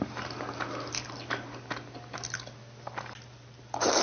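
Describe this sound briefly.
Close-up eating of black-bean instant noodles.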